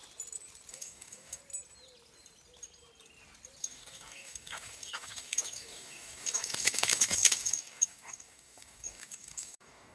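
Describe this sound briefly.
A dog trotting along a woodland footpath through undergrowth.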